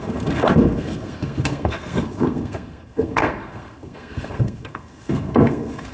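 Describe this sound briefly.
Dust-cover panel being slid into place and laid down on the roof of a wooden sauna, making irregular scraping, knocks and thunks.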